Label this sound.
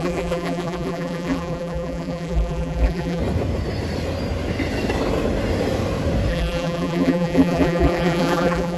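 freight train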